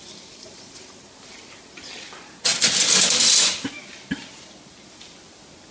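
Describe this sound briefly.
Kitchen tap running into a stainless steel sink while hands are washed.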